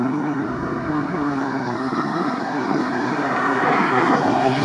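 Two E721 series electric commuter trains running past each other: a steady rumble of wheels on rail with a low humming tone, the noise swelling about four seconds in as the cars pass closest.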